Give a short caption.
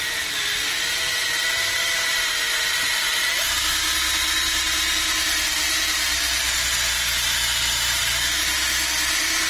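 Rechargeable Draper rotary polisher running steadily with its foam pad buffing cutting compound into a polycarbonate car roof, the motor's whine wavering slightly under load.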